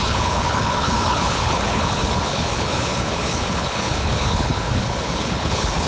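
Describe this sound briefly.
American Airlines jet airliner's engines running at low thrust as it taxis, a steady whine over a rumble.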